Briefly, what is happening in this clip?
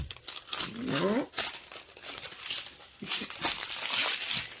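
Small clear plastic bags of diamond painting drills crinkling as they are handled and shuffled, in irregular bursts.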